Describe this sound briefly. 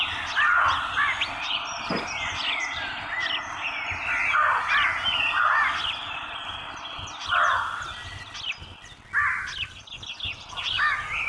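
Many birds chirping and calling, short overlapping calls throughout, some of them harsher caws.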